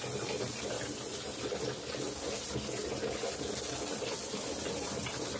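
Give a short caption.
Water spraying from a garden hose nozzle onto piglets and the wet concrete floor of the pen, a steady hiss.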